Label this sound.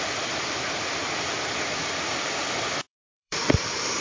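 river rapids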